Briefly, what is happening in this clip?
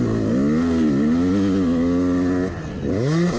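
Yamaha YZ250 two-stroke dirt bike engine heard from the rider's seat, revving up and dropping back over and over as the throttle is worked along the motocross track. Its pitch climbs and falls repeatedly.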